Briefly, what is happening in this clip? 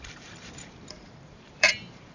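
Hands swishing and squeezing chopped wet greens in a metal bowl of water, with soft splashing and rustling.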